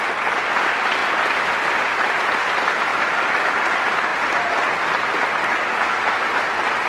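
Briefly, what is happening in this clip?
Audience applauding.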